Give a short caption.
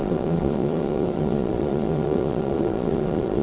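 A steady droning hum made of several held tones, unchanging throughout.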